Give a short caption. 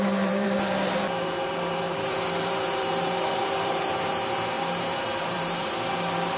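Ohtori FTV-500HV 5-axis machining center cutting a large disc part turning on its rotary table under flood coolant: a steady machine hum and hiss with a faintly pulsing low tone.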